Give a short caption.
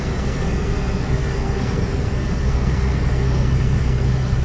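Truck engine and road noise heard from inside the cab while cruising on the highway.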